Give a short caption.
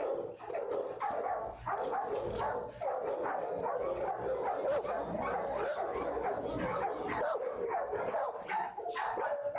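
Kenneled shelter dogs barking without let-up, many barks overlapping with hardly a gap.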